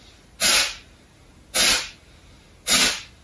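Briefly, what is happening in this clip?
Forceful exhalations through the nose in Kapalabhati breathing, the belly pushing the air out in one go each time.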